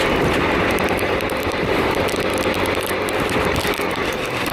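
Motor scooter's small engine running steadily while riding in traffic, with uneven wind rumble and crackle on the microphone.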